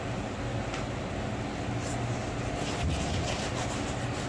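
Oil brush rubbing over a paratha roti on a hot iron tawa: soft scratchy strokes over a steady hiss.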